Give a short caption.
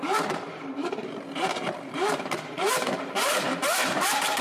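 Modified Lamborghini Aventador's V12 being free-revved in quick blips, about eight in a row, each rising in pitch and dropping back, with sharp exhaust cracks at the peaks.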